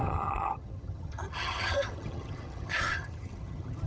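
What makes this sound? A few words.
gasp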